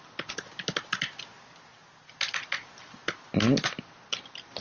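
Typing on a computer keyboard: scattered key clicks in short runs. About three and a half seconds in there is a brief vocal sound rising in pitch.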